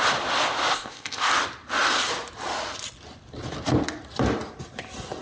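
Cardboard packaging sliding and scraping in several swells as a laptop's inner tray is pulled out of its shipping box, with a sharp knock about four seconds in.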